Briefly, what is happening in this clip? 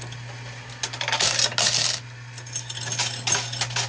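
Metal coins clattering and clinking in a coin pusher machine.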